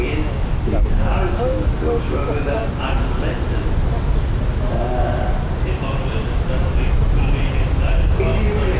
Jacksons Ln, Scarborough, UK - olivers mount road racing 2021 ...
bob smith spring cup ... olympus LS 14 integral mics ... running in sort of sync with the other recordings ... starts with 600cc group B and continues until twins group B practices ... an extended time edited recording ...
22 May 2021, ~10:00